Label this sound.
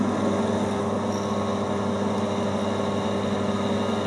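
milling machine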